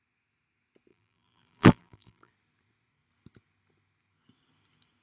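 Computer keyboard keystrokes: one loud, sharp click about one and a half seconds in, followed by a few scattered light key clicks.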